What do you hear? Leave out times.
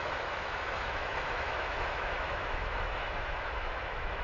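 Freight train wagons rolling along the track, wheels running on the rails. After the last wagons pass, the sound recedes and grows duller as its high end fades.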